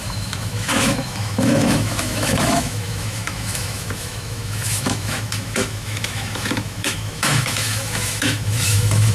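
Plastic laptop bottom case being handled and pried loose from the chassis: some scraping early, then a series of sharp clicks and knocks from about halfway on as the case's clips let go, over a steady low hum.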